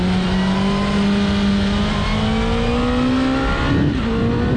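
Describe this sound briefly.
2002 Suzuki GSX-R1000 K2's inline-four engine, heard from the rider's seat while riding, its revs falling and rising smoothly several times with the throttle through the bends. An even rush of wind and road noise runs underneath.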